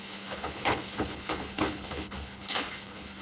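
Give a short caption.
Gongura (roselle leaf) chutney frying in a non-stick kadai with its tempering of dried red chillies, garlic and curry leaves, sizzling steadily while a spatula stirs it. Several irregular scrapes and knocks of the spatula against the pan come through the sizzle.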